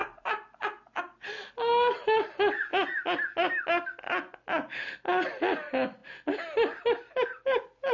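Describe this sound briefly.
A man laughing hard and without pause.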